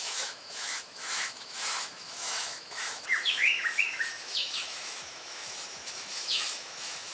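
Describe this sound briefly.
Repeated short scraping and rubbing strokes on wet mud and clay: a hand smoothing mortar and a thin stick scratching fur lines into a clay sculpture. Small birds chirp now and then behind it.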